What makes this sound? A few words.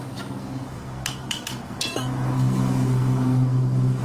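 machine hum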